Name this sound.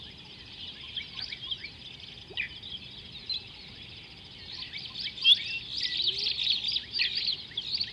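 birds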